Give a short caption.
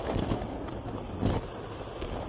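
H0 scale model train running along its track, heard from a camera riding on the train: a steady rolling rattle and rumble with a few scattered clicks, slowly getting quieter.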